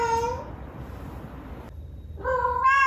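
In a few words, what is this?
cat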